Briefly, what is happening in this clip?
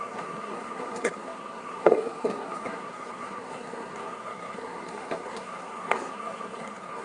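Induction cooktop running under a stainless steel pot of simmering soup: a steady electrical hum with a constant high whine. A few light knocks of utensils against the pot.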